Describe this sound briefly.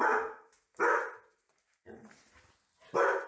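Standard poodle barking at a postman.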